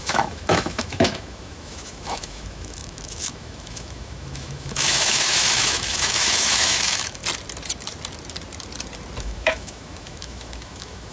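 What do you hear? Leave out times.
Close handling sounds of fly tying: scattered soft clicks as red deer hair is worked onto a hook in a vise.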